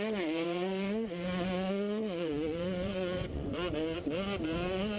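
KTM 125 SX two-stroke single-cylinder engine at racing speed, its pitch repeatedly climbing and dropping as the throttle is worked and gears change. Low wind rumble on the helmet-mounted camera.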